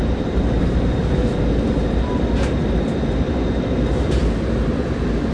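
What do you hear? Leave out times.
MAN Lion's City Ü diesel city bus running at low speed with a steady low drone, with a few sharp clicks scattered through.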